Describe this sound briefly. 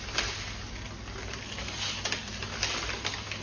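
Couscous pouring from a plastic packet into a glass jar: a steady hiss of fine grains.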